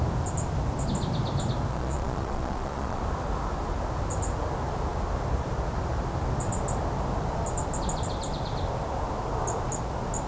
Glorieta, NM, so called USA - GLORIETA vibez
later that same day... chinqi listens closely again